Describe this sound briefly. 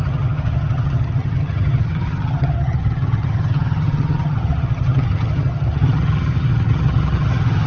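Motorcycle engine running steadily with an even, rapid firing pulse, its note shifting slightly a couple of times.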